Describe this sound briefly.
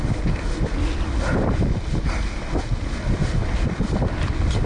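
Wind buffeting the microphone of a Cannondale Topstone gravel bike rolling along a dirt trail, with steady tyre rumble and frequent small knocks and rattles from the bike over bumps.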